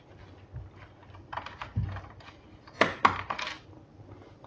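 Light clicks and taps of small plastic and metal laptop parts being handled on an opened laptop palmrest, with a louder cluster of clicks about three seconds in.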